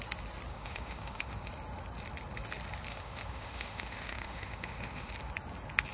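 Firewood burning in a small titanium wood stove, crackling with scattered sharp pops over a steady low background noise.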